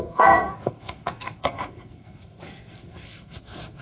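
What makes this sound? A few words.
hand mixing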